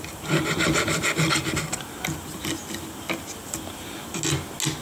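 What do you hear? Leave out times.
Small hand file rasping on the steel of a Victorinox knife blade, taking off a burr. The strokes come in several runs of quick short strokes broken by pauses.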